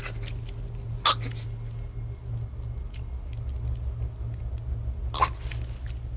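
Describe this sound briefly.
A low, steady drone in the film soundtrack, with a few short, sharp gasps from a wounded man lying on the floor.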